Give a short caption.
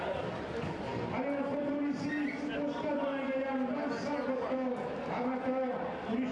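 Football stadium crowd noise with voices.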